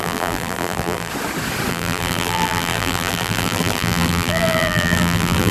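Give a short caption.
Wind buffeting the microphone while riding a Honda Click 125i scooter.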